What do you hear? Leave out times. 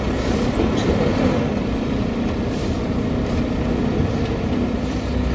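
Mack LEU side-loader garbage truck with a Heil Multitask arm, its engine and arm hydraulics running while a recycling cart is tipped and set back down.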